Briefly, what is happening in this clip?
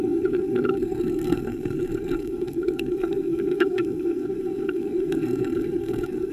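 Steady rushing wind and road noise from a moving bicycle, picked up by the bike-mounted camera.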